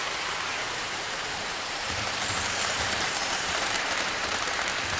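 Electric model train running on three-rail track: a steady whirring rumble of wheels and motor, slightly louder in the second half.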